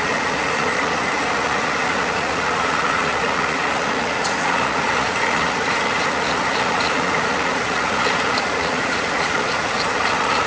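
Steady blowing drone of an electric blower motor, typical of a pet grooming dryer, running without change, with a single short click about four and a half seconds in.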